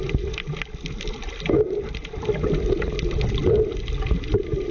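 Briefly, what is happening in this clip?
Water sloshing and gurgling as heard by a camera held underwater, a muffled churning that swells and ebbs irregularly.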